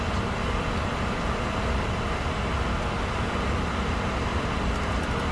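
Steady cockpit noise of a Bombardier Challenger 605 business jet in flight: an even rush of air and engine noise inside the flight deck, heaviest in the low rumble.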